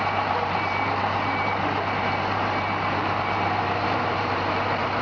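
Fire truck's diesel engine running steadily, with its reversing alarm giving repeated high beeps.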